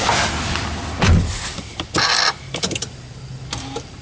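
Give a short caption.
Subaru Legacy B4 sedan's driver door being opened and handled with clicks and rustling as someone gets into the seat.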